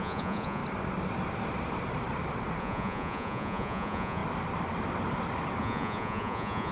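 Concrete mixer truck's diesel engine running steadily with a deep rumble, its drum turning as it discharges concrete down the chute.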